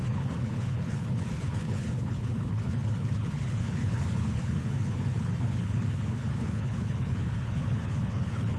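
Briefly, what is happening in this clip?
Falcon 9 first stage's nine Merlin engines during ascent, heard from the ground as a steady low rumble with some crackle.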